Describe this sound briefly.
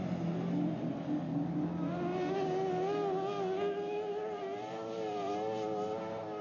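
Several autograss race cars racing on a dirt track, their engines revving hard and wavering in pitch as they slide through the bends.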